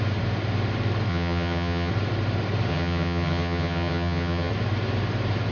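Steady low hum and rumble of jet engines at taxi power, even and unchanging throughout, muffled as if heard through glass.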